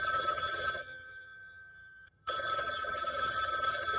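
Old-fashioned electric telephone bell ringing twice. The first ring cuts off about a second in and its tone dies away, and the second ring begins about halfway through.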